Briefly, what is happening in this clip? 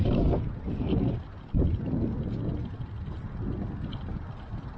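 Bicycle riding noise picked up by a bike-mounted action camera: a continuous low rumble with uneven swells and occasional sharp knocks and rattles.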